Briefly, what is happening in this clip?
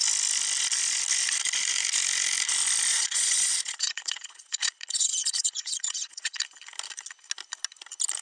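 Handling noise from fitting a small wooden cabinet door into its frame: intermittent scraping, rubbing and rustling with a few squeaks and light knocks.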